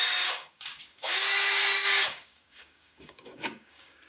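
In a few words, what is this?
drill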